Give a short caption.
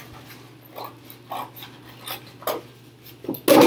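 Scissors snipping through the thin cardboard of a cereal box in a string of short cuts.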